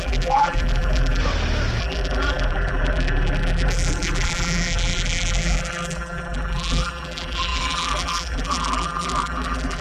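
Slow, jammed town traffic on a wet street: car engines idling and creeping forward as a deep rumble that drops away about three-quarters of the way through, over a hiss of tyres on wet road, with brief voices. Near the end a high steady beeping tone sounds twice.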